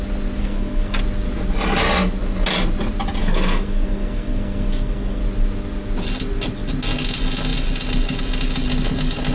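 Wrought-iron scroll pieces knocked and shifted on a steel welding table, a few separate clanks and scrapes, then an electric arc welder crackling steadily from about six and a half seconds in as a tack weld is laid. A steady low hum runs underneath.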